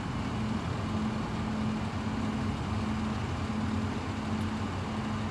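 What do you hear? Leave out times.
Road traffic at an intersection: vehicles passing and a truck's diesel engine running.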